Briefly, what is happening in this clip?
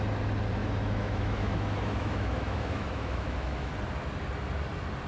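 A BMW X5 E53's 3-litre 24-valve inline-six engine running steadily at idle, with a low, even hum.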